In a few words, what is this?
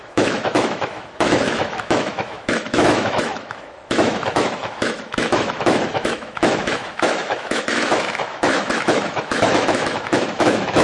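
fireworks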